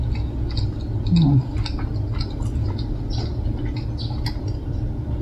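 Close chewing of a piece of hard bread: small irregular mouth clicks and crunches, with a short hum from the eater about a second in.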